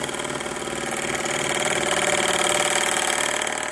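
Milling machine's 10 DP gear cutter cutting a tooth space in a 13-tooth metal gear blank: a steady cutting noise that builds as the cutter feeds into the blank, loudest past the middle, then drops off near the end as the cutter leaves the cut.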